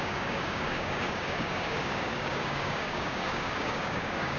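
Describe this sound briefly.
Steady loud rush of wind and water noise.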